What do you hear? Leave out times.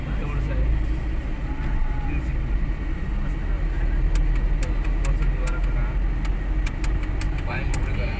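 Steady low rumble of a car's engine and tyres heard from inside the cabin while driving, with scattered light clicks.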